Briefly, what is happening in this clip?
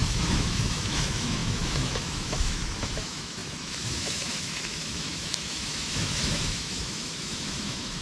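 Butter sizzling in a hot steel pan over campfire coals, a steady hiss.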